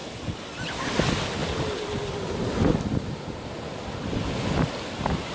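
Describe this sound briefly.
Sea surf breaking and washing up the shore around the ankles, a continuous uneven wash, with wind rumbling on the microphone.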